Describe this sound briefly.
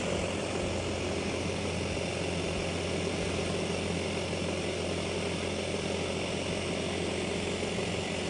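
Electric hand blender with a chopper-bowl attachment switches on and runs steadily, pureeing pancake batter.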